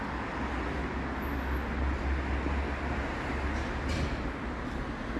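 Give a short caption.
Steady city traffic noise with a constant low rumble.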